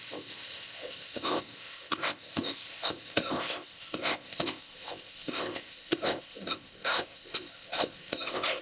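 Spatula stirring and scraping potatoes and onions frying in oil in a kadhai, about two or three strokes a second over a steady sizzle.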